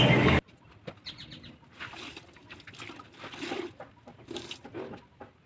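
A louder sound cuts off abruptly under half a second in, leaving near silence with only faint, scattered soft rustles and ticks.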